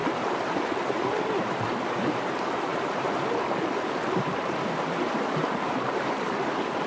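Fast-flowing stream rushing over rocks in a steady, unbroken wash of water.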